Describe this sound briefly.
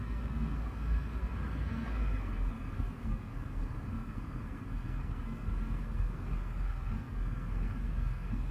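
Motorcycle riding in slow city traffic: a steady low rumble of wind and road noise with the drone of the engine, and no sharp events.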